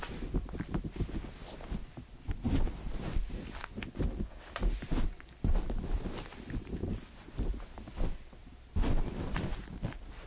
Tiptoeing over both linoleum and carpet.
tiptoe, walking, soft, shoes, steps, sneak, footstep, tile, floor, linoleum, carpet, walk, sneakers, footsteps